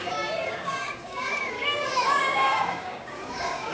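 Children in a crowd shouting and calling out in high-pitched voices, with a murmur of crowd chatter beneath.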